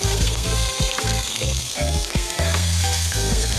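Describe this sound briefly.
Bone-in pork steaks frying in oil in a cast-iron sadj pan over very hot charcoal, with a steady sizzle. Metal tongs clink and scrape now and then as the meat is turned.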